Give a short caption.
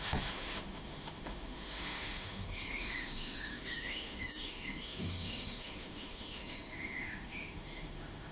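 Small birds chirping and trilling in quick, high phrases throughout.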